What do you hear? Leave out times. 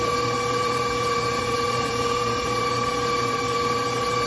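Stand mixer running steadily, its motor giving a constant whine as the wire whisk beats the batter in a stainless steel bowl.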